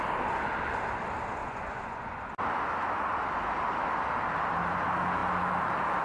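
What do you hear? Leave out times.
Steady road and engine noise heard inside a moving vehicle.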